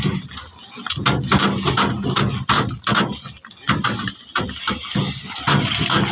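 Wooden bullock cart drawn by two Hallikar bulls rolling along a dirt track: a quick, irregular run of sharp clacks and knocks from the cart and its yoke.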